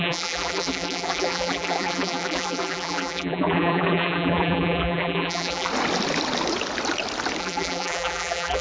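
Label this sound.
river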